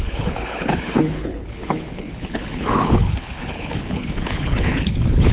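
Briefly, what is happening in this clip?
Mountain bike rolling fast down a dirt trail: wind rushing over the camera's microphone, tyres on dirt, and frequent clicks and rattles from the bike over bumps.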